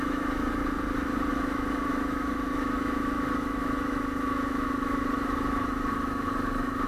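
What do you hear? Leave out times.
Suzuki DR650 single-cylinder engine running at a steady pace while the bike is ridden, a constant even drone.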